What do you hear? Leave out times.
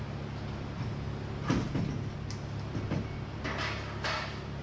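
Several short bursts of a power tool, used to take the gear out of a race car.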